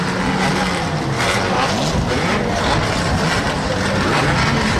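Engines of several classic saloon stock cars running together as they drive round a shale oval, their pitches wavering up and down.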